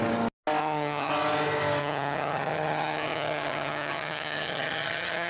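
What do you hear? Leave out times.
BRM racing car engines running hard on track, several at once, their pitch rising and falling through gear changes and passes.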